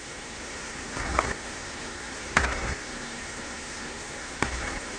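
Bible pages being turned: three short paper rustles over a steady hiss, the middle one the sharpest.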